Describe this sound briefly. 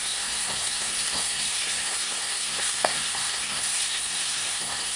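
Sliced onions sizzling steadily in hot ghee and oil in a non-stick pan, stirred with a wooden spatula, which knocks against the pan in a few short clicks.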